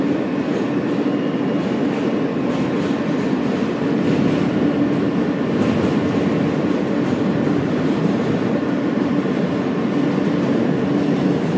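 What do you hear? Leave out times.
Interior of an R160 subway car running on elevated track: a steady hum from the motors with the rumble of wheels on rail.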